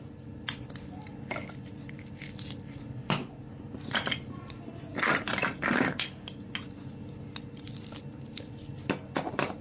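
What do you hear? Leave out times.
Hollow plastic toy fruit and vegetable pieces clicking and knocking against each other and the table as they are picked up and handled, in irregular taps. A few longer scraping clusters stand out.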